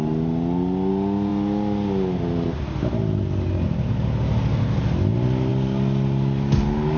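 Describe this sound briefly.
Can-Am side-by-side race car's engine running under light throttle as it drives off.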